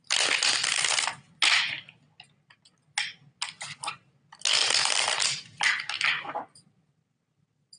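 Tarot cards being shuffled in several short bursts of rapid flicking, stopping about six and a half seconds in.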